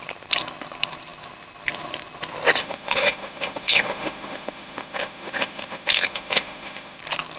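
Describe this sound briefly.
A person chewing and biting meat off a spiced chicken drumstick, close to the microphone: faint, irregular clicks and short crackly mouth sounds with quiet gaps between them.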